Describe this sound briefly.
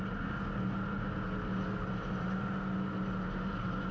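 Street stock race car's V8 engine running hard at racing speed, a steady loud drone that wavers only slightly in pitch with the throttle.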